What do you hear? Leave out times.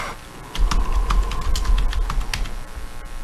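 Typing on a computer keyboard.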